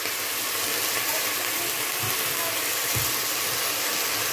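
Chicken pieces sizzling in a pot with soy sauce and oyster sauce, stirred with a wooden spatula: a steady crackling hiss with a few light clicks of the spatula.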